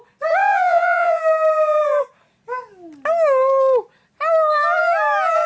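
Husky-type dog howling, a run of drawn-out, wavering howls with short breaths between them. One call slides sharply down in pitch about two and a half seconds in.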